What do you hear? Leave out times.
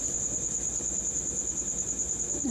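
A high-pitched insect trill, steady and rapidly pulsing throughout.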